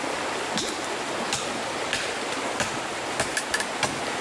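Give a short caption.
Steady rush of running stream water.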